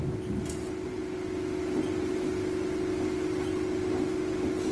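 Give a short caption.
Cleaver being knocked through a fish into a cutting board with a mallet.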